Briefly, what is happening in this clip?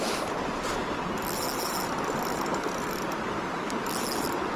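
Steady rush of a shallow mountain river running over stones, with short spells of faint, higher whirring from a spinning reel being wound in.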